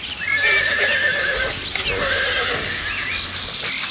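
Young stallions neighing: one long wavering call, then a shorter one about two seconds in, with a few hoofbeats on turf.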